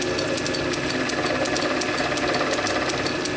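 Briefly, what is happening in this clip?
Small metal lathe running steadily, its chuck spinning a sharp drill to cross-drill a brass part.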